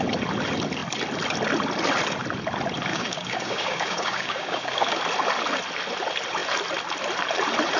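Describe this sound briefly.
Kayak paddle strokes dipping and splashing, with water swishing and lapping along the hull.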